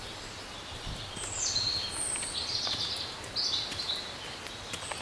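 Songbirds singing in the trees, a few short phrases that run downward in pitch, over a quiet outdoor background. Faint footsteps on a paved path come in near the end.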